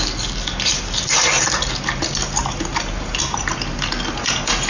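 Wet sucking and slurping as the meat of cat's eye snails (turban snails) is drawn from the shell by mouth, with small clicks of shell. A louder wet slurp comes about one and a half seconds in, and a few sharp clicks come near the end.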